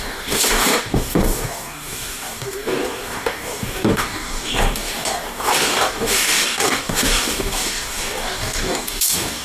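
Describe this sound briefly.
A shrink-wrapped trading-card box being unwrapped and opened by hand: plastic wrap crinkling and tearing, with scattered sharp clicks and taps as the cardboard box and the card tin inside are handled.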